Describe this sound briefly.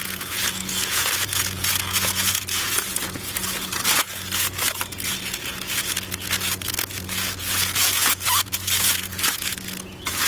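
Black Wolverine Marquette work boots stomping on and crushing white foam take-out containers on concrete: repeated crunches of breaking foam. A steady low hum runs underneath.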